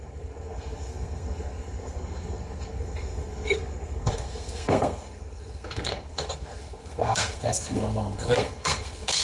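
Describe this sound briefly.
A utensil stirring and scraping potato salad in a metal cooking pot, mixing in mayonnaise, with irregular clinks and scrapes against the pot.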